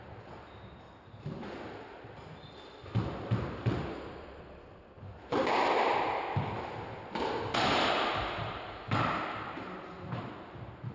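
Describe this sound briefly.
Squash rally: the ball smacking off rackets and the court walls.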